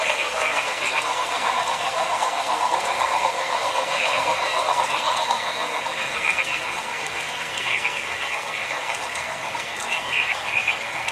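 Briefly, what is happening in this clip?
Model train running across the layout's truss bridges: a steady rolling rattle of wheels on track with a fine clicking chatter.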